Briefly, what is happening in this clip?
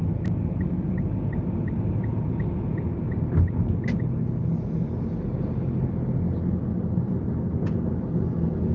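Road and engine rumble inside a moving car's cabin.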